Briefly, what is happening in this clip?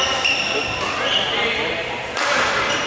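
Indoor badminton play: sharp knocks of rackets hitting the shuttlecock and a brief squeak of a shoe on the court floor, under spectators' talk.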